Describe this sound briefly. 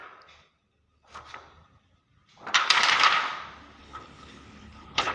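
A stiff sheet of 125-micron clear polyester film being handled and flexed by a gloved hand, crackling.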